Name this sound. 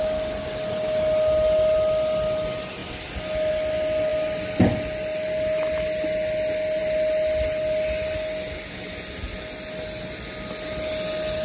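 motor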